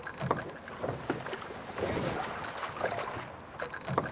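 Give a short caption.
Small waves lapping and slapping irregularly against a drifting boat's hull, with wind on the microphone.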